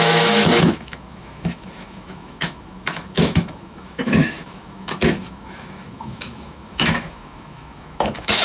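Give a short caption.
Makita 18V cordless drill driving screws through steel drawer slides into plywood.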